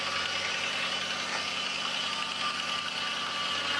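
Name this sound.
sawmill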